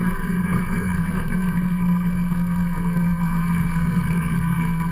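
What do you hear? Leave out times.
Vehicle engine and road noise heard on board at a steady cruise.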